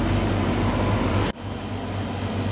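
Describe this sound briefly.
Steady hiss of a lit butane burner's blue flame under a syphon coffee maker's glass globe.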